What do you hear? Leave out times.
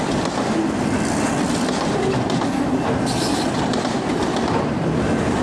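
A freight train's enclosed autorack cars rolling past close by: a steady, loud rumble of steel wheels on rail, with clicks and rattles as the wheels pass over rail joints.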